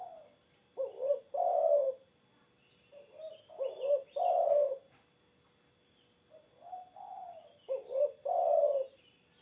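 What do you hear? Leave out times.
Spotted dove (tekukur) cooing steadily.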